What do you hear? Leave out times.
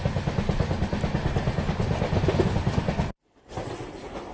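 Rumble and rattle of a train running at speed, heard from an open coach doorway, with a fast pulsing low rumble.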